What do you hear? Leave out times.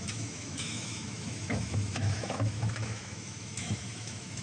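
Automatic pail-capping machine running.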